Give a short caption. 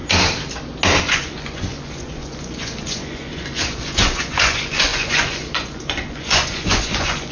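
A heavy knife chopping and prying through a red snapper's backbone and ribs against a wooden cutting board.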